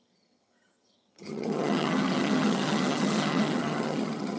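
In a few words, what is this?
wood lathe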